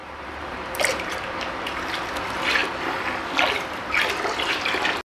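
Yeast starter poured from a glass jar into a bucket of wort: a steady stream of liquid splashing into liquid, with several louder splashes. It cuts off suddenly near the end.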